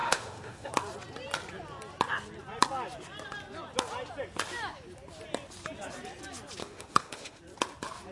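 Pickleball paddles hitting a plastic ball in a fast rally. Each hit is a sharp pock, coming roughly every half second to a second, with faint voices in the background.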